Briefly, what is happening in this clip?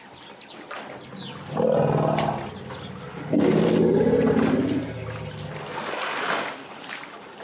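African savanna elephants calling at a waterhole.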